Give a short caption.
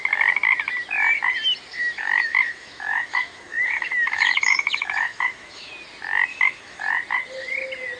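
Frogs calling in a chorus.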